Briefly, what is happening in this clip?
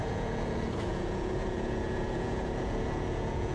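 LS V8 engine of a Mazda RX-7 race car revving, its pitch rising and falling as the car moves off.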